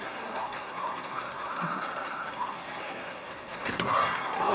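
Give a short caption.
Arena crowd hubbub.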